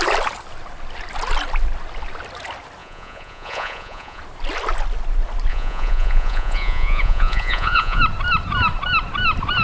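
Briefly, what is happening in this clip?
Gulls calling over a low steady rumble.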